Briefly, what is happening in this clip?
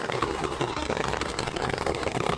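Supercharged nitromethane-burning V8 drag-racing engine running loud.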